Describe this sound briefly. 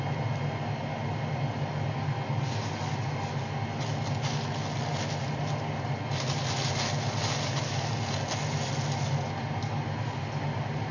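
Steady low machine hum from a fan-driven kitchen appliance running throughout.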